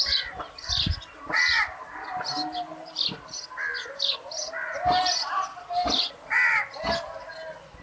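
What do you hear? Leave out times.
Several birds calling in the trees: a steady run of short, high chirps.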